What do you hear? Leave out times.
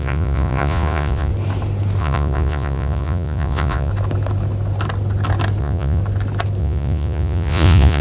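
Djungarian hamster nibbling a crunchy Jagariko potato-stick snack: quick, crisp little crunches in clusters.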